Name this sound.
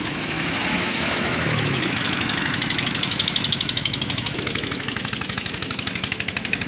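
engine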